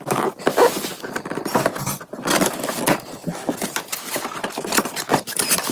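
Cardboard toy box being opened by hand: the lid flaps scraping, rustling and snapping with irregular small clicks, and one sharper snap a little past the middle.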